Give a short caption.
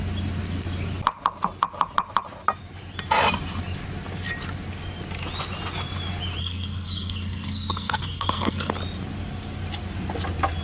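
A cleaver chopping on a wooden cutting board.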